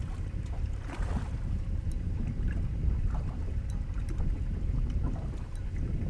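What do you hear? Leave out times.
Wind rumbling on the microphone over water lapping against a fishing boat's hull, with scattered faint ticks and small splashes.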